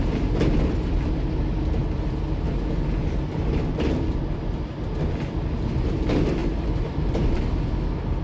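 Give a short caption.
Interior drone of a Scania N230UD double-decker bus's five-cylinder diesel engine and its road noise heard from the upper deck as the bus drives, a steady low rumble.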